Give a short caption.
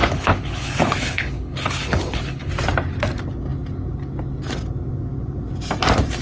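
Folded paper instruction leaflet and packaging being handled and turned over by hand. It rustles and crinkles in several irregular spells, with sharp clicks and taps.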